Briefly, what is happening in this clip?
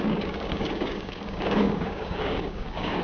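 Orbea Laufey hardtail mountain bike riding fast down a dry dirt singletrack. Tyres rumble over the ground and wind rushes steadily past the handlebar-mounted camera, with the bike rattling and knocking loudly over bumps several times.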